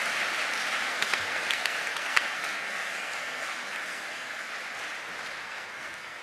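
Audience applauding steadily, the clapping slowly dying away towards the end, with a few sharper single claps standing out about one and a half to two and a half seconds in.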